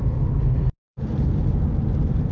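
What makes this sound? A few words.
van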